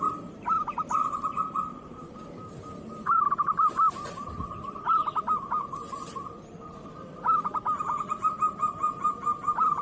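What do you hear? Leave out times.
Zebra dove (perkutut) singing.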